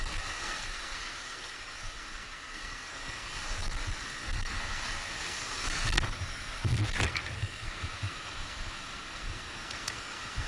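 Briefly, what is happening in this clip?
Rushing whitewater around a kayak running a rapid and dropping into a churning hole, with water and wind buffeting the camera's microphone in heavy low gusts.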